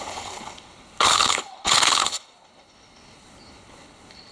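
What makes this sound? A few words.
airsoft gun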